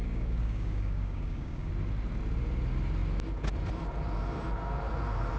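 Kubota three-cylinder 719cc turbo diesel in a Saturn coupe, heard from inside the cabin, running under acceleration at the start of a test run. About three and a half seconds in, the footage is sped up tenfold, and the engine sound turns into a steady, higher-pitched drone.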